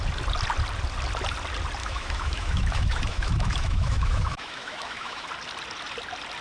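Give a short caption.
Shallow stream running over rocks, with small splashes as hands wash food in the water.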